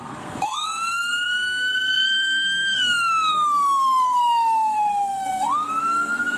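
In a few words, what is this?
fire truck siren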